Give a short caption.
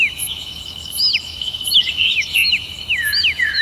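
Nature ambience of crickets trilling steadily and birds chirping in quick, overlapping calls.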